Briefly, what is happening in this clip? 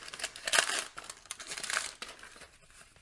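Wax paper wrapper of a 1989 Donruss baseball card pack being torn and peeled off the cards, crinkling in irregular short bursts.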